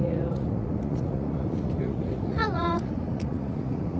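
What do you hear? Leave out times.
Pacific Ocean surf breaking, a steady even roar.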